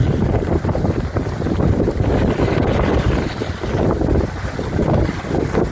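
Wind gusting unevenly across the microphone aboard a Cal 29 sailboat close reaching in about fifteen knots of wind, with water rushing past the hull.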